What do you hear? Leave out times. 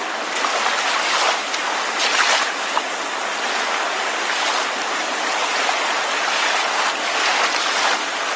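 Water lapping and splashing with rain falling: a steady wash of noise broken by frequent small splashes.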